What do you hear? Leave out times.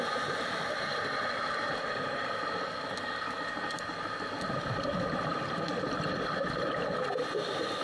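Underwater scuba breathing.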